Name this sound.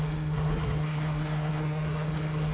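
motorcycle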